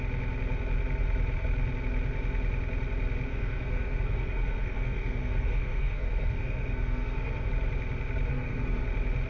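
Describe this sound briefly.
BMW F800GS parallel-twin engine idling steadily.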